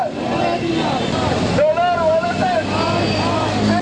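A crowd of protesters shouting slogans in drawn-out, raised voices, with a short break about two seconds in. A vehicle engine hums low underneath near the end.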